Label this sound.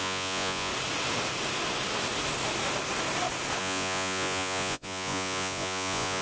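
rain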